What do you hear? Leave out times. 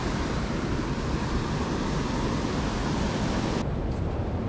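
Surf washing on a rocky shore under steady wind rumble on a body-worn camera's microphone.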